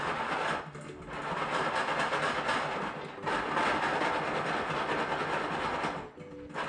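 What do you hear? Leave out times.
Popcorn kernels popping fast inside a covered stainless steel saucepan that is shaken back and forth on an electric coil burner, the pot and lid rattling and scraping.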